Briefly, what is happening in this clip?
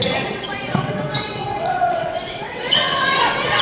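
Live basketball game sound in a large gym: a basketball bouncing on the hardwood court amid indistinct voices of players and spectators.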